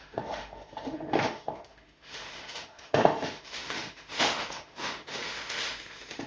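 Plastic piping bag filled with yellow buttercream, crinkling and rustling in a run of short, irregular crackles as its top is twisted and squeezed closed.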